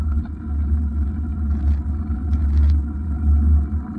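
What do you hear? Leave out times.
Riding noise picked up by a camera mounted on a moving bicycle: a steady low rumble of tyres on tarmac and air rushing past. A few sharp knocks come from bumps in the path.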